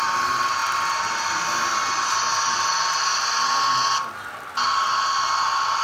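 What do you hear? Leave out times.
Model trains running on the layout: a steady high-pitched whine from the locomotive motors and wheels on the track.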